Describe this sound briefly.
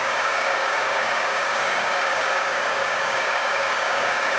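Handheld blow dryer running steadily, a continuous rush of air.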